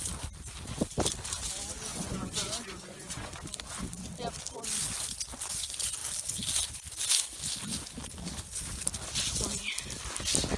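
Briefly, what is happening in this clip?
Footsteps crunching through dry grass and sagebrush at an irregular pace, with brush rustling against clothing. A low rumble sits on the phone's microphone throughout.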